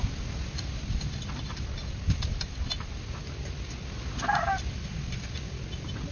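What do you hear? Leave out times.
Bamboo stalk and its leafy branches rustling and cracking as it is cut and stripped with a machete, with scattered sharp snaps of twigs.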